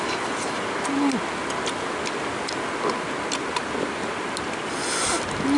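Shells of boiled goose eggs being cracked and peeled by hand: scattered small clicks, with a short crackling rustle near the end. Twice, a brief hummed 'mmm' from someone eating, over a steady outdoor hiss.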